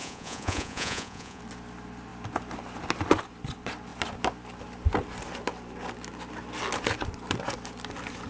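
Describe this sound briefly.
Cellophane shrink wrap on a trading-card hobby box being slit and torn off.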